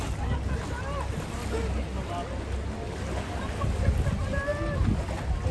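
Steady low rumble of a tour boat running on open water, with wind on the microphone and faint, scattered voices of other passengers.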